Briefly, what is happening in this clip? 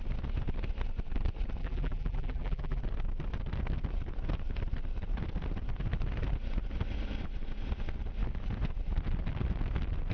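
Steady wind rush on the microphone of a camera riding on a moving motorcycle, a dense low rumble, with the motorcycle's engine and road noise beneath it.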